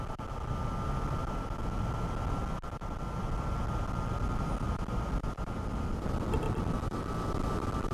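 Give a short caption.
Wind noise inside a motorcycle helmet at road speed, picked up by a microphone beside the rider's ear: a loud, steady rush.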